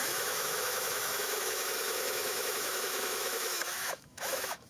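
Cordless drill boring a hole through the plastic trim of a car's centre dashboard bezel. It runs steadily, stops a little before four seconds in, and gives a brief second burst just after.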